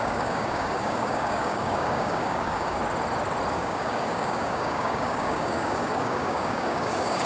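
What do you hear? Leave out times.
Insects trilling in a steady high-pitched chorus over an even wash of outdoor background noise.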